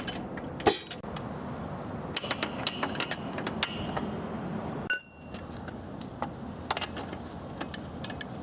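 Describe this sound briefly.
Steel lug wrench with a pipe extension clinking against the wheel's lug nuts as they are worked loose and turned off: a long run of sharp metallic clicks and clinks.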